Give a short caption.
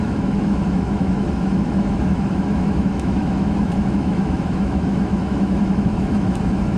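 Steady cabin noise of a Boeing 737-800's CFM56 turbofan engines and air conditioning, a continuous low hum with a constant tone, as the airliner taxis before takeoff.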